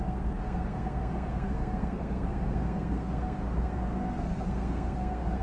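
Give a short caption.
Sapporo Municipal Subway Tōhō Line rubber-tyred train heard from inside the car as it runs between stations: a steady low rumble with a constant whine held throughout.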